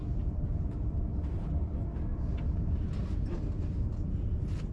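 Steady low rumble of a train, with a few faint clicks and knocks.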